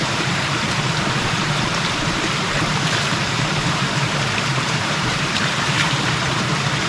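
Steady rushing of a mountain stream, an even wash of flowing water with no change in strength.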